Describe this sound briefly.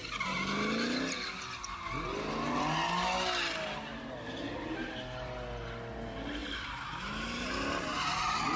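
A car doing donuts on asphalt.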